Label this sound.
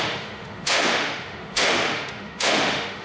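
rifle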